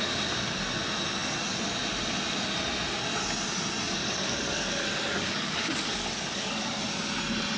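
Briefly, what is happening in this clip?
Shop vacuum running steadily.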